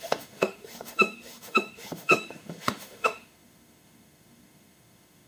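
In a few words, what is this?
oil primer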